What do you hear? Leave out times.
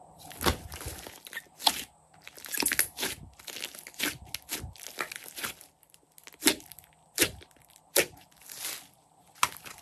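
Hands squeezing, stretching and folding a large mass of thick glossy slime mixed with clay, giving irregular sharp pops and clusters of crackling as air pockets in the slime burst.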